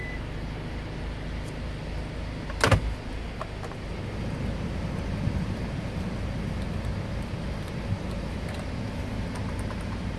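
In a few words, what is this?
car blower fan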